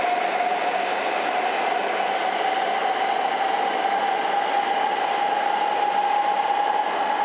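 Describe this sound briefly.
Hokuriku Shinkansen E7/W7 series train pulling out along the platform: its traction motor whine rises slowly in pitch as it accelerates, over the rush of the train running past.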